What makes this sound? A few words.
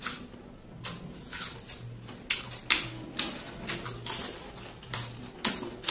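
chewing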